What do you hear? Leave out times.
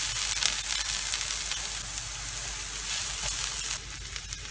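Onions and green chili peppers sizzling in a non-stick frying pan while a wooden spoon stirs and scrapes them.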